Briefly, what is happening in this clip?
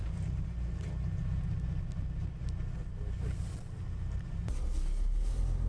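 UAZ Patriot SUV's engine running hard as it pushes through slippery clay mud.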